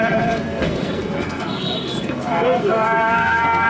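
Infant crying in several wavering, high-pitched wails, the strongest and longest over the last second and a half.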